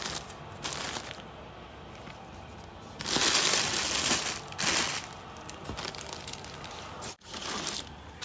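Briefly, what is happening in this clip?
Shredded paper packing filler and a plastic liner rustling and crinkling in irregular bursts as hands dig through a cardboard box.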